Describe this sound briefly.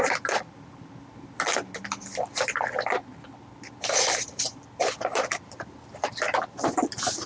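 Rummaging through makeup in search of an eyeshadow: irregular clicks, clatters and rustles of small plastic compacts and cases being picked up and moved.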